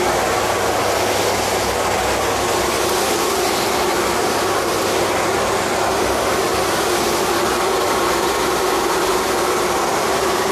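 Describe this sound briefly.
Hoover A-Cubed Silence cylinder vacuum cleaner running at maximum power: a steady, even rush of motor and airflow.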